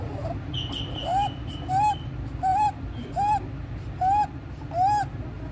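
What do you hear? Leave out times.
A newborn's inspiratory stridor.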